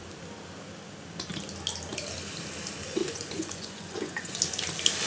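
Thick crushed tomato glugging and splashing out of a glass jar into a pot, faintly. It starts about one and a half seconds in and grows louder, with small wet clicks.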